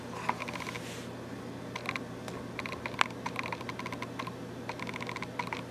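Clusters of quick, light clicks and taps over a steady low hum.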